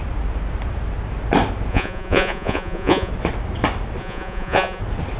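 Two dogs play-wrestling on a concrete floor: a run of sharp, irregular clicks and snaps, about ten over some four seconds, the loudest in the first half.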